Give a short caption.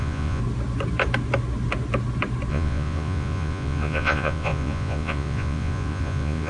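Steady low hum of room equipment with small scattered clicks and ticks, three of them sharper.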